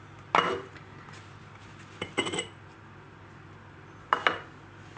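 Glazed clay pot lids clinking against the pots as they are lifted off: three short clatters, about half a second in, near the middle, and near the end.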